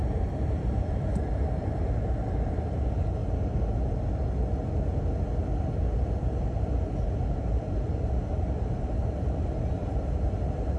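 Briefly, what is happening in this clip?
Steady low rumble of engine and airflow noise inside the cabin of an Airbus A321 on approach, flaps extended.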